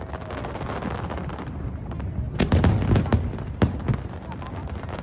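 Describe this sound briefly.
Fireworks display.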